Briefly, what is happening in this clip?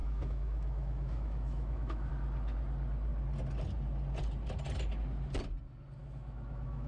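Case tractor engine running steadily, heard from inside the cab, with a few sharp knocks and rattles.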